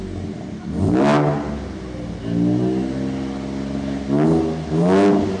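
Ford Ranger Raptor engine revving through a Tickford 3-inch stainless exhaust. It idles, gives a sharp blip about half a second in, holds a steadier rev in the middle, then blips three more times in quick succession near the end.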